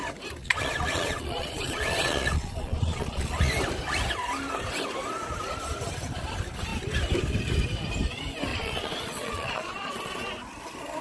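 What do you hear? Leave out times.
Electric scale RC rock crawler's motor and drivetrain whining, rising and falling with the throttle as it climbs over rock.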